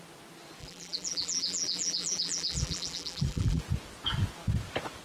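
A small songbird singing a quick trill of repeated high chirps, twice: a longer run of about a second, then a short one near the end. Under it are low, uneven rumbles from wind buffeting an uncovered microphone.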